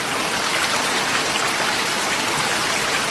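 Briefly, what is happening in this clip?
Water of the Shoilo Propat waterfall rushing in a steady, unbroken stream.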